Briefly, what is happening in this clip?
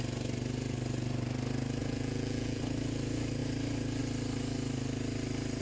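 ATV engine running steadily as the quad rides along a dirt trail.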